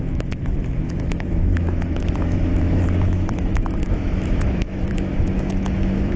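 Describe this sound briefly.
Bus engine running under way, heard from inside the cab, its low hum rising and falling in pitch as the revs change. Over it, a steady hiss with many small sharp clicks, as of rain hitting the windscreen.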